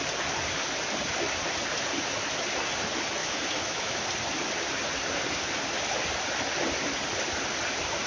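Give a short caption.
Tropical rain falling steadily, an even hiss of water with no let-up and no single drops or thunder standing out.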